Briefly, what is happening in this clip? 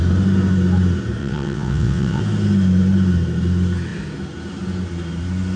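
Jeep Gladiator engine pulling at low speed on a dirt trail, heard from inside the cab.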